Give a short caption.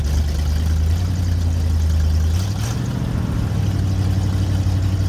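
1977 Ford F350's V8 gas engine running.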